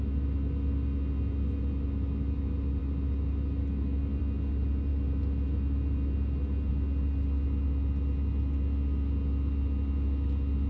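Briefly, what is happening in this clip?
Airbus A320 cabin noise in flight, climbing through cloud: the engines and rushing air make a loud, steady deep rumble with constant humming tones over it.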